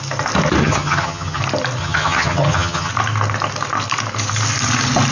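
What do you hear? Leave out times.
Marinated chicken pieces sizzling and crackling in hot oil in a wok as more raw pieces are dropped in, with scattered sharp pops over a steady low hum.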